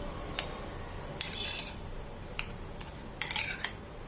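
A metal spoon stirring cooked rice and curd in a glass bowl, clinking against the glass several times as it scrapes through the mixture.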